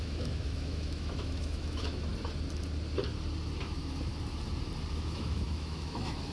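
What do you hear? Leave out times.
Intercity bus's diesel engine running with a steady low hum as the bus pulls slowly past at close range, over the hiss of heavy rain.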